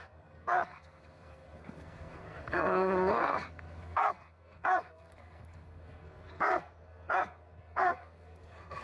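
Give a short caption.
Rottweiler barking in short, sharp barks, mostly in pairs, about a dozen in all.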